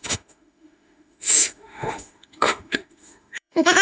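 A few short, scattered noises of a person moving on a bed, the loudest a sharp hiss about one and a half seconds in. A voice starts, laughing, near the end.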